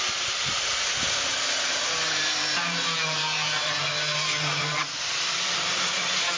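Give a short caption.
Electric angle grinder with a cutting disc running and cutting through a thick plastic water can: a loud, steady whir and rasp, the motor's pitch wavering up and down as the disc is loaded by the cut.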